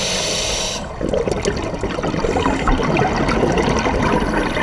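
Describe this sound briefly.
A scuba diver's regulator breathing underwater.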